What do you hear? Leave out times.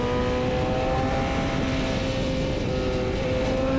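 BMW S1000RR's inline-four engine running at steady highway cruising speed, its pitch drifting gently up and down with small throttle changes, under a heavy rush of wind.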